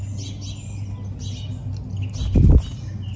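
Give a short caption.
Wild birds chirping and singing over a steady low hum.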